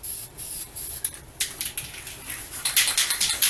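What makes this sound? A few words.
spray can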